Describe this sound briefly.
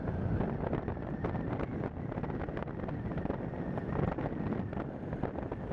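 Yamaha Wildstar cruiser's V-twin engine running steadily at road speed, heard through heavy wind buffeting on the handlebar-mounted camera's microphone.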